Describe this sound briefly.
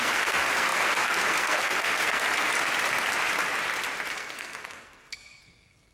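Audience applause.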